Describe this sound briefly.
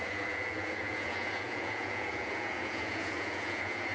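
MotoGP racing motorcycles, 1000 cc four-cylinder prototype engines, running hard as the pack goes by, a loud steady din with pitches sliding up and down as riders shift and brake.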